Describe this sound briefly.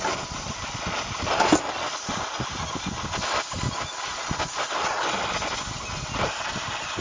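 Oxy-acetylene brazing torch flame hissing steadily as copper refrigerant lines are brazed to an air-conditioner condenser's service valves.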